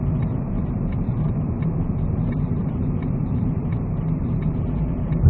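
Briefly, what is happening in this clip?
Car cabin noise while driving, picked up by a dashcam's built-in microphone: a steady low rumble of engine and tyres on the road.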